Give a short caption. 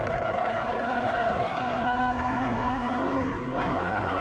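Small 88cc dirt bike engine pulling up through the gears, its pitch climbing steadily.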